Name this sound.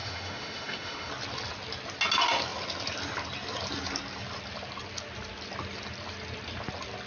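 simmering curry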